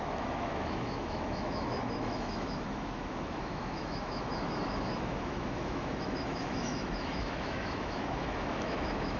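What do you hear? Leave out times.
Heavy machinery working at a distance, a steady broad rumble from a hydraulic excavator dismantling a scrapped railcar.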